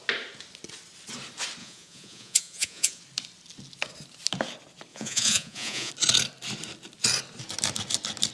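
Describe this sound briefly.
Hands rubbing and pressing canvas cloth onto a panel of glued wooden tambour slats. Scratchy cloth rubbing comes in uneven bursts, mixed with many small clicks and taps from the slats being handled.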